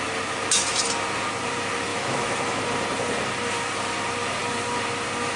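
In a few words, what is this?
kitchen noise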